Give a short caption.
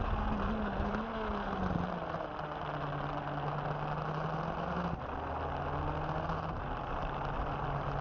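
Racing kart engine heard onboard at speed, its revs rising and falling through the corners.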